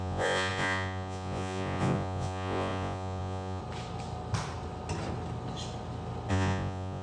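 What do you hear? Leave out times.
Kitchen clatter: dishes and utensils knocked and set down on a countertop, in irregular clinks and thumps.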